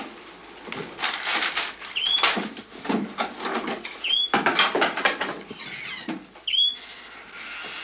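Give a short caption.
Rummaging and clattering as a room is searched: irregular knocks, bumps and shuffling of objects and cupboard doors.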